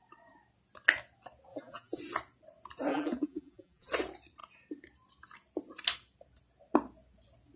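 A person chewing a mouthful of monay bread roll and pancit canton noodles, with irregular clicks and smacks of the mouth.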